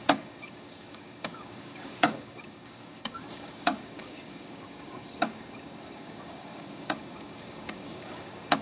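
A compact tractor's clutch pedal being pushed down and let back by hand, clacking sharply with each stroke, about once a second at uneven intervals. The engine is off, and the clutch is not working at all.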